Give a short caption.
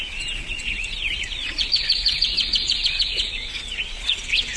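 Birdsong: several small birds chirping and whistling together.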